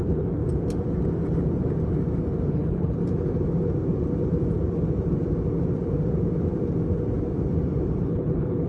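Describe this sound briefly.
Steady low drone inside an Airbus A321 cabin in flight: engine and airflow noise.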